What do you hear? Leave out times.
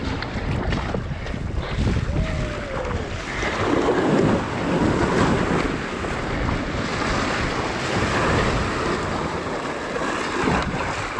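Breaking surf rushing and foaming around a fishing kayak as it rides in through the shore break, with wind buffeting the microphone.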